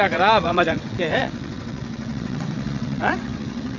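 A motor vehicle's engine idling steadily in street traffic, with short bursts of a man's voice in the first second.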